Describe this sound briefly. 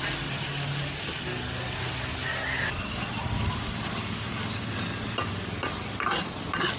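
Shrimp stir-frying in a frying pan, sizzling steadily as a metal spatula stirs and tosses them.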